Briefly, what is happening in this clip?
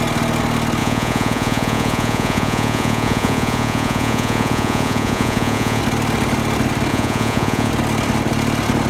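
International Harvester 3322 push mower's two-stroke engine being pull-started with its recoil starter.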